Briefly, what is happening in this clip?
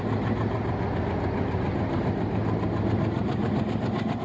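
The V16 four-stroke ALCO DL560C diesel engine of an Indian Railways WDG3A locomotive chugging hard under load as it hauls a passenger train past.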